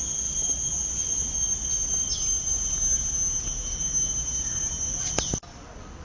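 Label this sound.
insect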